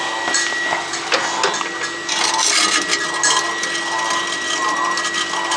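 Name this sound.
knife on brick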